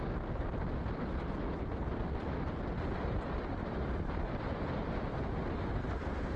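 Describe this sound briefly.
Steady wind noise on the microphone over the rumble of a safari jeep driving along a dirt track.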